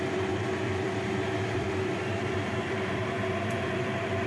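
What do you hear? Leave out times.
Steady mechanical hum with a rush of air and two held tones in it.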